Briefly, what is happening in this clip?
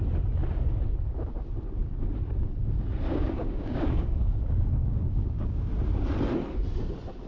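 Heavy wind buffeting the microphone of a camera moving fast downhill.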